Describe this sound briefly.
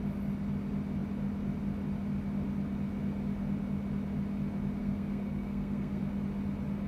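A steady machine hum with a constant low drone, even throughout, with no hammer blows or knocks.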